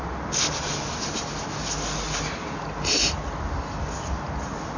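Rubbing and rustling close to the microphone, over a low steady rumble, with two short hisses about half a second in and about three seconds in, the second the loudest.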